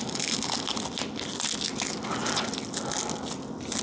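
Cellophane wrap crinkling and crackling as fingers peel it off a small package, in short, irregular crackles.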